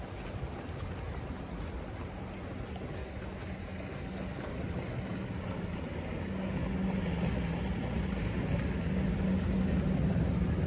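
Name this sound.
motorboat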